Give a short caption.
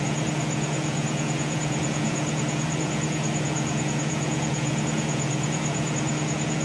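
Steady whir of a desktop computer's fans with a low hum and a faint high-pitched whine, unchanging as the PC boots.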